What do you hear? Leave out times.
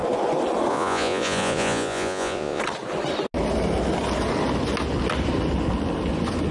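Skateboard wheels rolling over smooth concrete and stone, with repeated sharp clacks of the board's tail popping and the deck landing.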